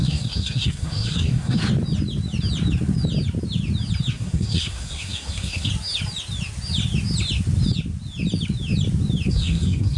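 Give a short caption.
Chicks peeping.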